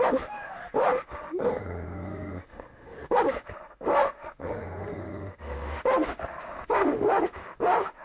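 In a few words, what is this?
dog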